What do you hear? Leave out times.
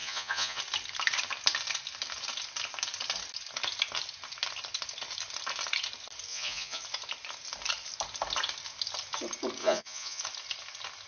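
Batter-coated salt cod frying in hot oil in a pan.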